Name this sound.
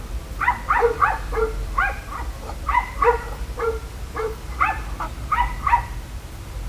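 dog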